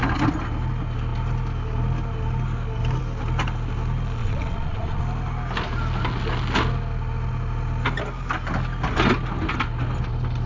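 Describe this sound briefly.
JCB 3DX backhoe loader's diesel engine running steadily while the backhoe bucket digs and dumps rocky soil.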